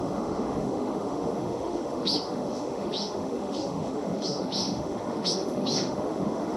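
A small bird chirping: about eight short, high notes, each dropping in pitch, starting about one and a half seconds in. Steady low outdoor noise runs underneath.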